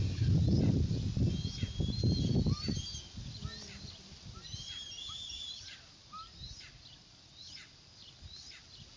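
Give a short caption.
Birds chirping in many short, high calls and quick sweeps, over a low rumble that swells and fades several times.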